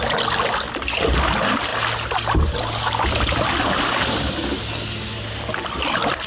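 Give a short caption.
Kayak paddling: a double-bladed paddle dipping and pulling through the water in alternating strokes, with splashing and dripping from the blades.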